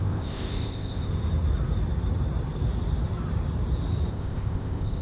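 Steady high-pitched insect chirring over a low, even rumble.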